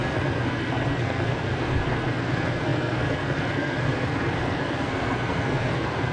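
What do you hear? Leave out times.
Steady whirring noise of a fan running, with a faint steady tone in it; no distinct spoon scrapes or bubbling stand out.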